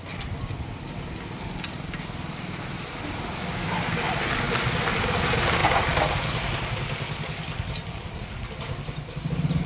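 A motor vehicle's engine running close by with a low, even pulsing, growing louder to a peak about halfway through and swelling again briefly near the end.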